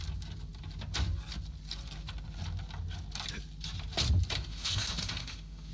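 Irregular knocks, taps and rattles of tools and parts being handled on a repair bench, over a steady low hum.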